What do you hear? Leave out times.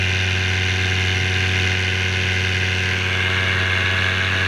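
Parajet V3 paramotor engine and propeller running steadily in flight, a constant drone that holds one pitch throughout.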